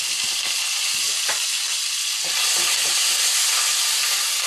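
Curry leaves and coriander leaves sizzling in hot sesame oil with whole spices in a stainless steel pan, being stirred, with small clicks and scrapes of the utensil against the pan. The sizzle gets louder about two and a half seconds in.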